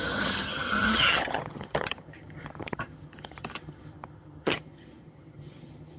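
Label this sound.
snoring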